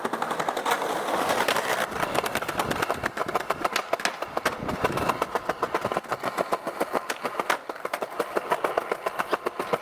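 Skateboard wheels rolling over a paving-slab pavement: a steady rumble with many quick clicks, and one sharp knock near the end.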